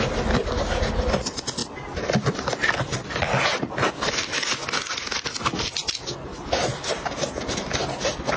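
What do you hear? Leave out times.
Hands packing a zippered fabric cosmetic bag: the bag's lining scrapes and rustles as toner bottles, packaged eye masks and makeup brushes are pushed into its pockets and elastic loops, with many small taps and clicks of plastic and brush handles.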